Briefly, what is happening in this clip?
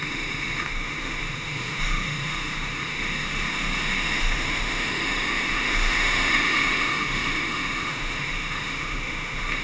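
Honda CRF250X dirt bike's single-cylinder four-stroke engine running steadily as the bike picks its way slowly over rocks and roots.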